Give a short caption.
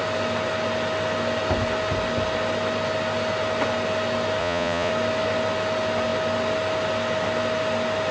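Canister vacuum cleaner running steadily, its motor giving a constant whine over the rush of suction, with a few light knocks.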